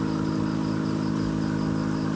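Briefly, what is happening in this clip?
Aquarium air pump humming steadily: a low, even electric drone, with a faint, rapid high-pitched pulsing over it.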